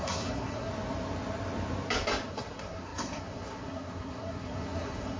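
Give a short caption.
Kitchen handling sounds: scattered clinks and knocks of dishes, utensils and cupboard doors.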